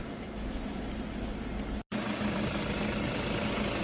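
Toyota Fortuner's 2.5-litre turbo-diesel engine idling steadily, first heard muffled from inside the cabin, then after a brief cut from outside at the front of the vehicle.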